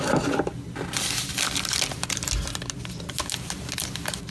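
Foil wrappers of football trading card packs crinkling and rustling as a stack of packs is handled, with a louder rustle right at the start and scattered small crackles after.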